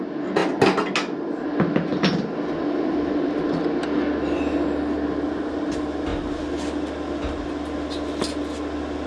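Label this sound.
MIG welder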